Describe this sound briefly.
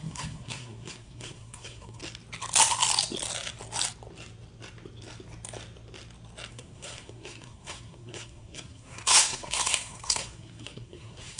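Crisp, hollow pani puri shells being bitten and chewed with a constant run of crunching.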